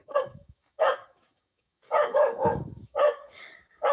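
A dog barking in a series of short barks with pauses between them.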